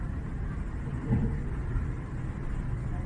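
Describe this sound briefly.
Cabin noise of a Bombardier Innovia Monorail 300 train running between stations: a steady rumble from its rubber tyres on the concrete guideway beam, with faint steady tones above it.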